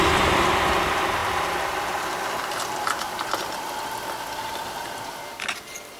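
A steady, even noise that fades steadily away, with a few faint light clicks about three seconds in and a sharper double click near the end.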